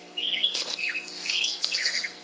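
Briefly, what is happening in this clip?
Small birds chirping and singing.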